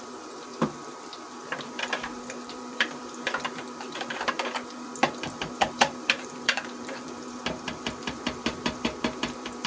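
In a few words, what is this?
spoon stirring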